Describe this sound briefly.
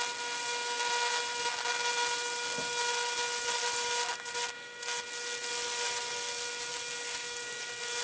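High-voltage Lichtenberg fractal burn running through electrolyte-soaked poplar.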